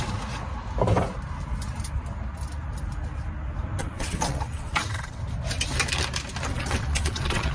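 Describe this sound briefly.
Bungee cord hooks clicking and knocking against metal as cords are stretched over a bucket toilet and hooked in place, a few sharp clicks spread through.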